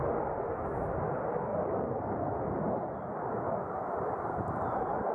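Jet noise from a JAS-39 Gripen in flight, its single Volvo RM12 turbofan heard as a loud, steady rushing roar that holds level throughout.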